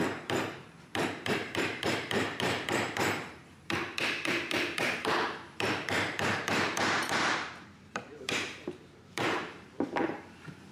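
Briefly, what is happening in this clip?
Claw hammer striking wood, knocking the joints of a wooden window frame together.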